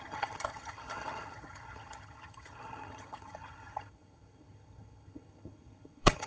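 A single loud shotgun blast about six seconds in, followed briefly by a few fainter cracks. Before it come several seconds of rustling with many small clicks.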